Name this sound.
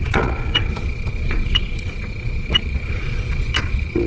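leak detector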